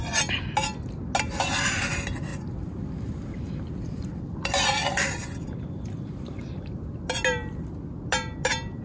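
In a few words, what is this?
slurping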